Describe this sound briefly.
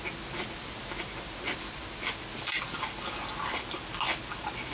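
A person chewing raw vegetables: faint, irregular crunches and wet mouth clicks, with a few sharper clicks scattered through.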